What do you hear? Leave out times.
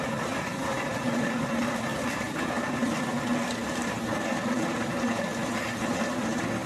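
Motor-driven rotary oil mill (ganiga) running steadily: the electric motor, belt drive and rotating pestle in the mortar make an even mechanical hum with a few constant tones, unchanging throughout.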